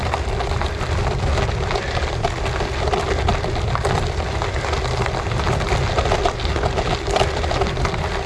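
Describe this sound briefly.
Gravel bike tyres crunching over a loose gravel track, with a dense patter of small stone ticks, and wind rumbling on the action camera's microphone.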